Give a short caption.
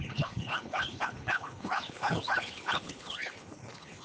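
Poultry calling in runs of short, rapid calls.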